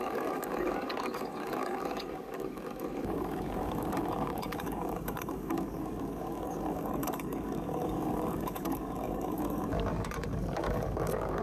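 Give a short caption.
A ball rolling along plastic rain-gutter channels: a continuous rattling rumble full of small clicks as it runs down the track.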